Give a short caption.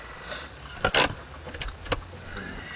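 Loud dashcam audio from inside a stopped car: a steady rumble with scattered clicks and knocks.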